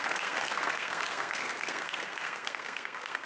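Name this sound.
applause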